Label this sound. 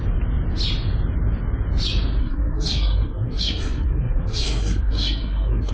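blue jay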